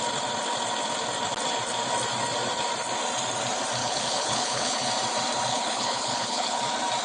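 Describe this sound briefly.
Metal lathe running, its tool cutting a spinning steel clutch-housing disc with a steady whine.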